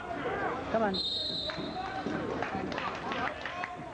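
Spectators' voices shouting and talking during a wrestling bout, with one short, high, steady whistle blast a little over a second in.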